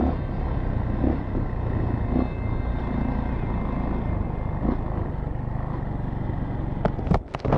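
Motorcycle engine running steadily as the bike rides a dirt trail, with a low rumble of wind and road noise. A few sharp knocks come near the end, followed by a brief drop in the sound.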